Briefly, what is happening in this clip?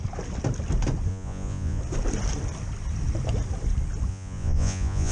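Wind buffeting the microphone on a small boat at sea, over water lapping and slapping against the hull, with irregular knocks.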